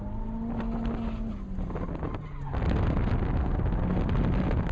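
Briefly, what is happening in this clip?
Nissan 240SX (S14) engine heard from inside the cabin, revving up and down as it is driven through a drift course.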